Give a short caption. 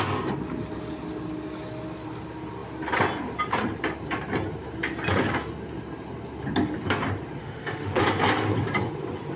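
Kobelco SK200 hydraulic excavator's diesel engine running steadily under load, with irregular clanks and knocks from the bucket and arm as it digs mud and woody debris out of a canal.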